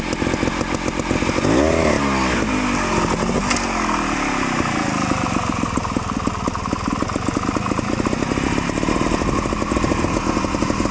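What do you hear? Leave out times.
GasGas trials motorcycle engine blipped in short rev bursts over a low idle while creeping over rocks.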